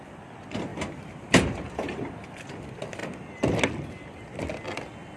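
Footsteps on roof-slab formwork and rebar mesh: irregular knocks, about one a second, two of them louder.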